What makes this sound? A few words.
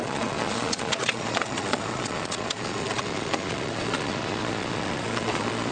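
log splitter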